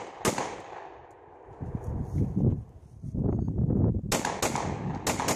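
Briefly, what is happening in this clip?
Glock 29 10mm Auto pistol firing about eleven shots, each a sharp crack with a fading echo.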